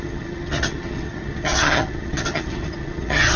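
Sharpie marker drawing curved lines on paper: a few faint, short scratchy strokes of the felt tip.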